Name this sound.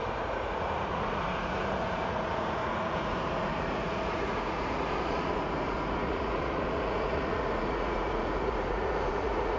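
freight train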